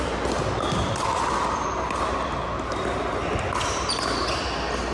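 Pickleball rally: paddles striking the plastic ball in sharp pops, about five of them, the loudest about two seconds in. Short high squeaks of sneakers on the hardwood court come between the hits, over a steady murmur of voices in a large, echoing gym.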